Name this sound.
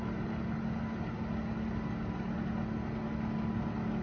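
diesel engine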